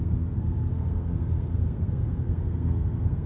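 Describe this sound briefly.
Steady road and engine rumble heard inside a car's cabin at motorway speed.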